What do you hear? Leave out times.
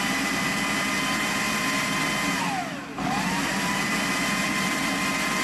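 Food processor motor running with a steady whine, blending basil pesto while olive oil is added through the feed tube.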